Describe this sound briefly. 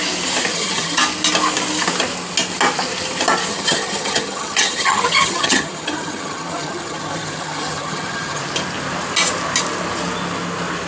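Ginger-garlic paste sizzling as it fries in hot oil with onions and herbs in a steel pot, being sautéed. A spatula stirs and scrapes the pot with many sharp clicks.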